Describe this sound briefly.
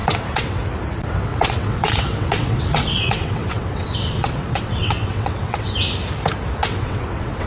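Pileated woodpecker chiselling into a tree trunk to dig out a cavity.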